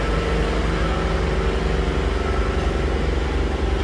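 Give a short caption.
A steady engine drone with an even low hum and a constant pitch, running without change.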